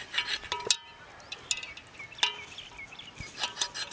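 Cleaver blade knocking and scraping against a metal bowl of raw pigeon meat, irregular sharp clinks, one of them ringing briefly. A few short high chirps come near the middle.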